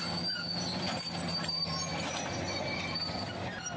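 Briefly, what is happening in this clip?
Caterpillar D6T bulldozer's diesel engine running steadily under load while the machine pushes through sandstone rock, with high, wavering steel squeals and grinding and scattered knocks of rock against the blade and ripper.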